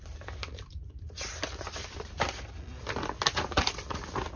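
Rustling and crinkling from things being handled close to the microphone, growing busier about a second in, with a quick run of small clicks and scrapes in the second half.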